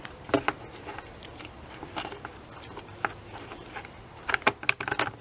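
Plastic side cover of a Poulan chainsaw being pressed onto the saw body over the bar and chain: scattered clicks and knocks of hard plastic against plastic, with a quick run of clicks about four and a half seconds in.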